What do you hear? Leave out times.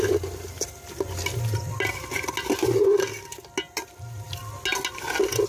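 A long metal spatula stirring and scraping chunks of mutton around a large aluminium cooking pot, with irregular knocks against the pot and a light sizzle as the meat fries in its spice paste.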